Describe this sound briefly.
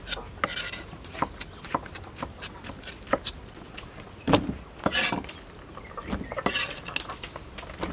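Knife chopping on a wooden chopping board.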